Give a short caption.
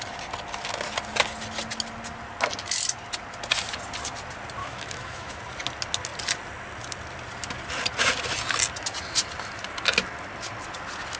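Packaging being handled during an unboxing: a cardboard box, its lid and inner card sliding and knocking, and plastic bags crinkling as bagged model train coaches are lifted from their tray. The clatter and rustle come in irregular short bursts.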